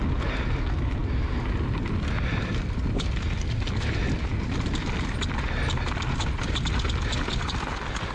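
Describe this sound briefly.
Wind rushing and buffeting over the microphone of a camera carried by a mountain biker riding downhill, mixed with the rumble and rattle of the bike over the dirt trail.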